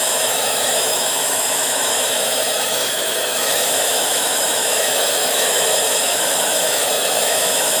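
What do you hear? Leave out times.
Bissell 3-in-1 stick vacuum running steadily, its floor nozzle pushed back and forth over a shag rug; the rush of suction air swells and eases gently with each stroke.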